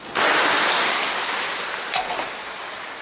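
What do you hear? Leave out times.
Hot campfire embers quenched in water.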